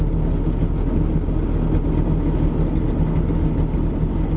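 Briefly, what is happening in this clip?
DKW 3=6's three-cylinder two-stroke engine running steadily at idle, heard from inside the cabin.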